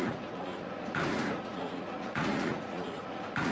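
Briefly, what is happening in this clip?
Elliot shaping machine cutting a cast iron block.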